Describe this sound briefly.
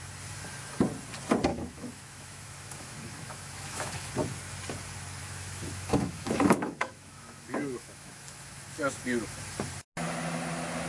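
Loose wooden boards and wedges knocking and clattering as they are picked up and set down in a fibreglass boat hull, a handful of sharp knocks over a steady low hum.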